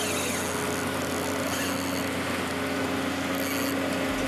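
An engine running steadily, a constant low hum over an even hiss.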